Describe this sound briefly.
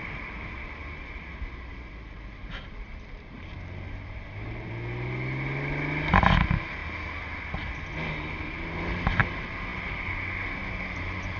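Ford V8 engine of a Cobra roadster accelerating uphill, the revs climbing through the gears several times, with wind rushing past the open cockpit. A few short, loud knocks stand out.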